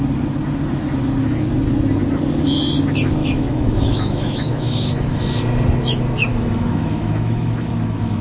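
Boat engine running with a steady low hum, with a few short high chirps or squeaks in the middle.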